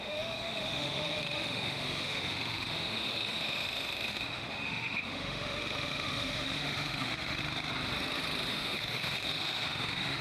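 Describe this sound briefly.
Small go-kart engines running on a track, their pitch rising and falling as the karts speed up and slow down.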